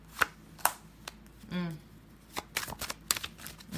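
Tarot deck being shuffled by hand: two sharp card clicks about half a second apart near the start, then a quick run of card flicks in the second half.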